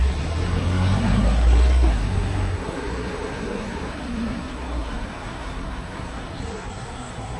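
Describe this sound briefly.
Street traffic rumbling steadily.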